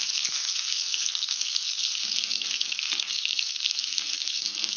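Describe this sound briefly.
Chopped garlic and ginger sizzling in hot oil in a kadai while being stirred with a spatula, with a couple of knocks against the pan.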